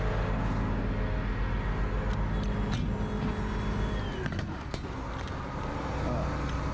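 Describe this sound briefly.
Semi-truck diesel engine idling steadily.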